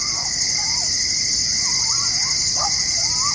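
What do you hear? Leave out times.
Night chorus of crickets and other insects trilling steadily in a fast, even pulse, with a lower steady trill beneath.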